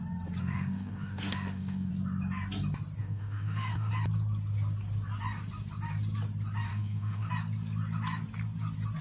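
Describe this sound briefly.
Chickens clucking in short, scattered notes over a steady high-pitched insect drone and a low steady hum.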